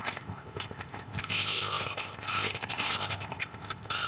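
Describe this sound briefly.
Scraping and scratching during hands-on work on the amplifier's parts, with many small clicks.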